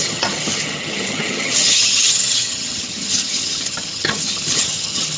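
Floured rabbit pieces and sliced onion sizzling as they brown in hot olive oil in a copper sauté pan. A slotted wooden spatula stirring them knocks against the pan a few times.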